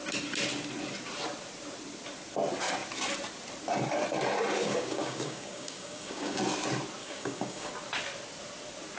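Hands handling cardboard boxes and photographic paper: two sharp clicks near the start, then bursts of rustling and clattering, the busiest a few seconds in.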